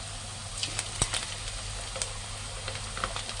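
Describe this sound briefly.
Chekka garelu (rice-flour and moong dal discs) deep-frying in hot oil in a kadai on a medium flame: a steady sizzle of bubbling oil with scattered crackles and pops.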